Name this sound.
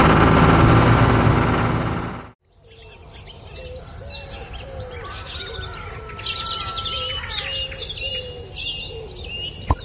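birds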